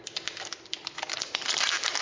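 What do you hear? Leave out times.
Trading cards being handled and flipped through, with crinkling of packaging.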